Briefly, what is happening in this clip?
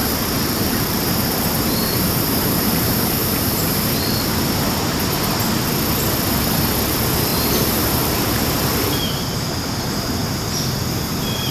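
A steady chorus of insects trilling at a high pitch, over an even wash of background noise.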